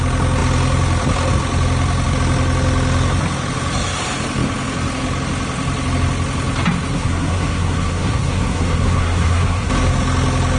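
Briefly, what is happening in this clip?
An engine idling steadily at an even pitch.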